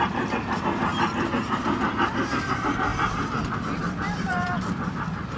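Small trackless park train driving past on a paved path, its motor running with a steady drone.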